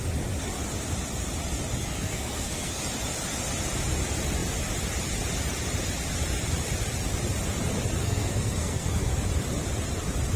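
Surf washing and breaking in the shallows, a steady hiss, with wind buffeting the microphone.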